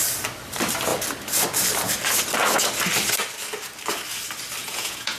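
Construction paper rustling and sliding in short, irregular bursts as it is folded and creased by hand.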